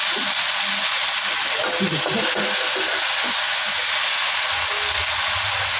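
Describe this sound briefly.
Tomatoes, green chillies and onion sizzling steadily in hot oil in a kadai, stirred with a metal spatula that scrapes and clicks against the pan now and then.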